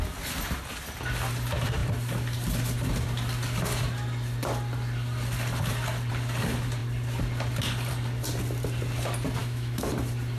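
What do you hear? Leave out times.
Bottled nutrition drinks and cardboard boxes being handled as the bottles are packed: scattered knocks and clicks.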